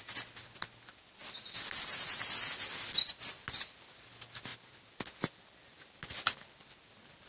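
European badger chewing apples: a scatter of sharp, crisp crunches and smacks, with a dense spell of rapid, high-pitched crunching from about one and a half to three seconds in.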